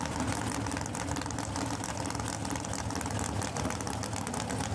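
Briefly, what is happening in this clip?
Pontiac Fiero drag car's race engine idling loudly and steadily, with a fast, rough pulse.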